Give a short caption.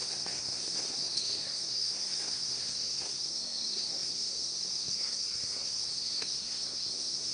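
Steady high-pitched chorus of insects.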